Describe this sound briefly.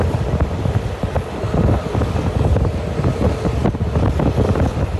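Passenger train running along the line, heard from on board: a steady rumble with irregular rattling and clattering from the wheels and carriage, and wind buffeting the microphone.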